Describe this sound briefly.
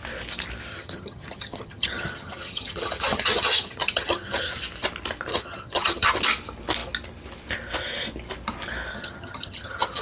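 Eating sounds from a meal of gamja-tang (Korean pork bone soup): chewing.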